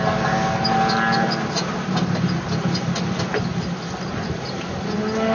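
Piston engine of a large radio-controlled model airplane running in flight. It fades somewhat in the middle as the plane moves away and grows louder again near the end, where it cuts out abruptly for an instant.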